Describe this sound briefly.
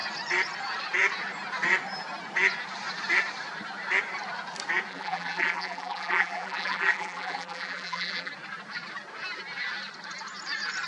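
Geese honking.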